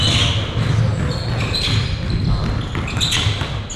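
Several basketballs being dribbled at once on a hardwood gym floor, many overlapping bounces in no shared rhythm, as players run crossover and behind-the-back dribble moves. Short, high sneaker squeaks come in now and then.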